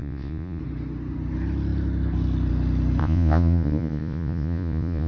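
Car engine running as the car rolls past at low speed close by. It grows louder to a peak about three and a half seconds in, where the engine note briefly changes, then holds steady.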